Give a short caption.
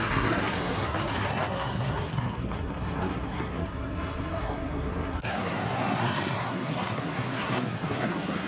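Blue Angels F/A-18 Hornet jets flying a low display pass, a loud steady jet roar.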